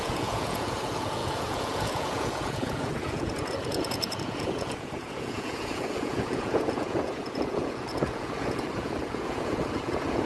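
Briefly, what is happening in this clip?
Steady road noise of riding on a two-wheeler in city traffic: motor scooter engines running under a continuous rush of traffic.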